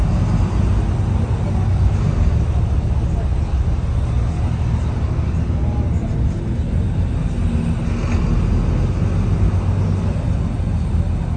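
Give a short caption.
Volvo B9TL double-decker bus's six-cylinder diesel engine running as the bus drives, with road noise, heard from inside the upper deck: a steady low drone.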